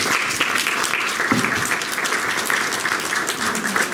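Audience applauding, many hands clapping at a steady level.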